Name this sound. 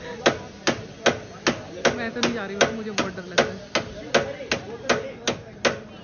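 knocking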